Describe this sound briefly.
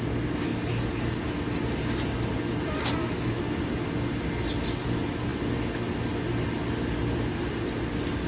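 Steady low mechanical hum.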